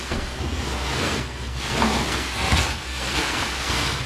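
Cardboard and plastic packaging being pulled and rubbed against a refrigerator during unboxing, a rustling, scraping noise that swells and fades several times.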